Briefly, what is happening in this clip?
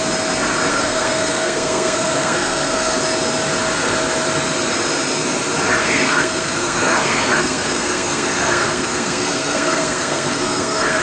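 Eureka Mighty Mite canister vacuum running, a steady high whine over rushing air, as its floor nozzle sucks across carpet, with a few louder rushes of air.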